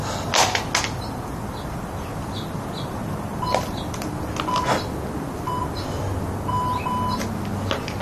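Jump rope handles set down on a mat over asphalt: one sharp clack less than half a second in and a lighter one just after. Behind it a steady low rumble, with a few faint taps and short chirps later on.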